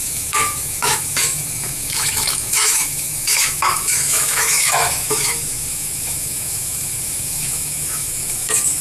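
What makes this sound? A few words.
ladle stirring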